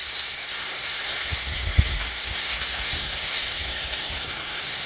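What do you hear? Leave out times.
Tri-tip steaks searing on a hot Blackstone flat-top griddle, a steady sizzle: the final high-heat sear of a reverse sear.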